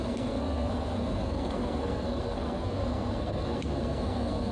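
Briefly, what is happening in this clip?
A steady mechanical running noise with a constant hum and a faint high whine, with a few light clicks over it.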